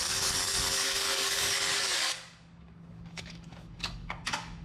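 Cordless electric ratchet running steadily for about two seconds, loosening a bolt on the engine, then stopping abruptly. A few sharp clicks follow as the tool is handled.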